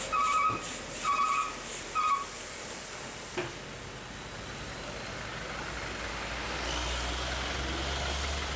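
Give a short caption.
Heavy diesel truck running through a bend.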